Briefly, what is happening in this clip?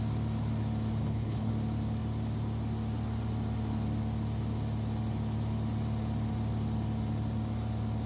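Light aircraft's engine and propeller droning steadily at cruise, heard loud from inside the cabin, with a deep even hum and no change in pitch.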